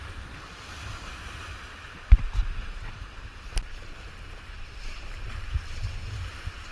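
Whitewater rapids rushing steadily around a raft, with low wind buffeting on the microphone. A sharp knock about two seconds in, the loudest sound, and a smaller one about three and a half seconds in.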